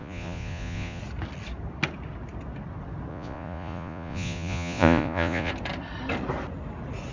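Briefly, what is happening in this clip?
Mountain bike doing trials hops onto and along a wooden bench.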